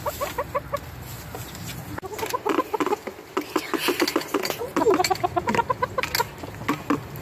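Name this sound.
chicken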